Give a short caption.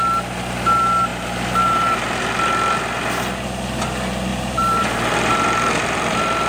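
John Deere 35D mini excavator's diesel engine running.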